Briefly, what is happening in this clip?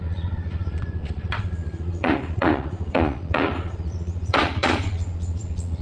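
Claw hammer driving 2-inch nails into meranti boat timber: quick runs of sharp strikes.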